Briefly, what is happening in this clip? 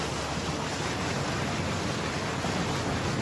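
Steady rushing of water and wind noise on the microphone above choppy water, as heard from a boat.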